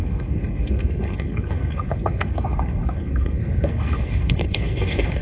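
Water poured from a plastic bottle into a small pot, a faint run of trickling and splashing ticks, with one sharp click about five seconds in, over a steady low rumble.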